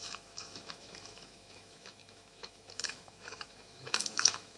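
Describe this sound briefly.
Close-up chewing and biting of a grilled chicken leg, in irregular clusters of short clicks and crunches with quiet pauses between them.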